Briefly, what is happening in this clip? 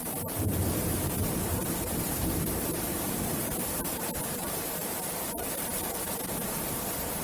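Heavy rain falling steadily on an aluminium roof.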